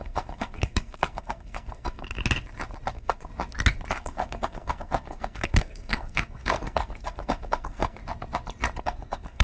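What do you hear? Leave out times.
Wet chalk being bitten and chewed.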